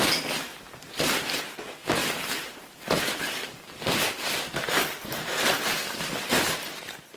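Clothes being stuffed into a nylon backpack: a rustling shove of fabric about once a second, eight times, stopping just before the end.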